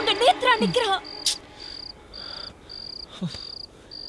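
Crickets chirping in an even rhythm, about two high chirps a second, as a night ambience. In the first second a brief wavering voice trails off, and a single sharp click comes about halfway through.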